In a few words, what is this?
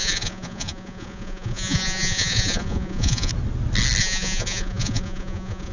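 fishing reel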